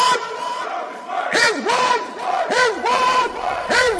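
A group of voices shouting in unison: a string of short rising-and-falling calls, several a second, over a steady held tone.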